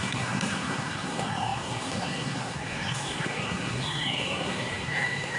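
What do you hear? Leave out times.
A baby monkey's thin, high-pitched cries, two of them falling in pitch.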